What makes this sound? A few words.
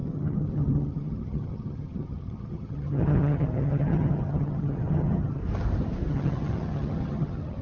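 thunderstorm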